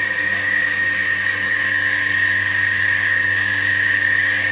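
Milking-machine vacuum pump, belt-driven by an electric motor, running steadily with a high whine over a low hum.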